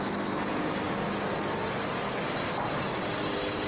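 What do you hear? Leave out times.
Wood-Mizer LT70 band sawmill running steadily, its band blade sawing along a Kentucky coffee tree log as the saw head travels the length of the cut.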